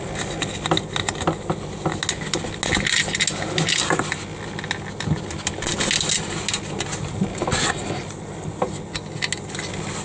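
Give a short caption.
Small plastic building bricks clicking and clattering as they are handled and pressed onto a model.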